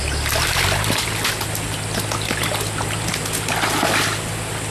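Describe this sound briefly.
Water trickling and splashing, with a few louder splashes, over the low steady hum of a motor.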